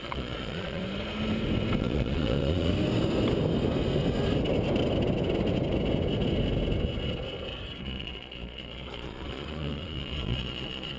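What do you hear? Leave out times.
Zero electric motorcycle pulling away and riding.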